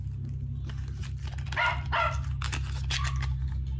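A dog barking twice in quick succession, about two seconds in.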